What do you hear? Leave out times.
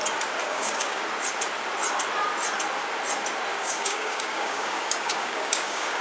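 Tailoring scissors snipping through dress fabric: a string of short, crisp clicks at irregular intervals over a steady background hiss.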